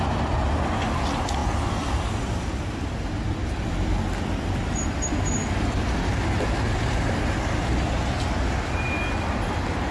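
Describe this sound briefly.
Steady outdoor rumble and hiss of wind buffeting the microphone, with road traffic noise underneath.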